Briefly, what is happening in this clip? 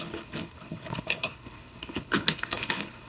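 Irregular light clicks and taps of small makeup items and brushes being handled and moved about while someone rummages for a dropped brush.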